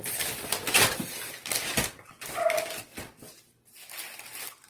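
Rustling and light knocks of food and its wrapping being handled on a plate, with one brief high whimper about two and a half seconds in.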